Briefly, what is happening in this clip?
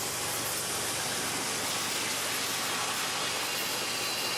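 Diesel freight locomotives and a string of covered hopper cars rolling past close by.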